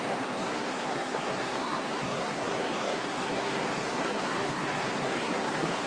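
Shallow rocky stream rushing and splashing over and between rocks: a steady, unbroken rush of water.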